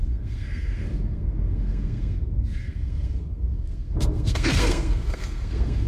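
Ragged breathing and a sharp, pained gasp from a badly beaten man. The gasp is the loudest sound, about four and a half seconds in, with fainter breaths before it. A low steady rumble runs underneath.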